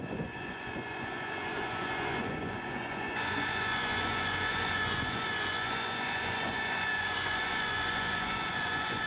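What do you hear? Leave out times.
TAFE tractor's diesel engine running steadily under load as it works a backhoe, with a steady high whine over the engine; the sound shifts abruptly a few times.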